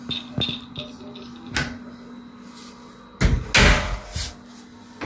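Glass shower door in a metal frame being handled and shut, with light clicks and one loud clack about three and a half seconds in, followed by a smaller knock near the end.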